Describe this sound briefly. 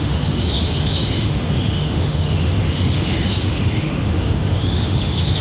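Morning nature ambience: birds chirping and twittering continuously over a low, steady background rumble.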